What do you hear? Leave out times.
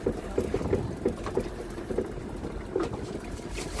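Small fishing boat's engine running steadily.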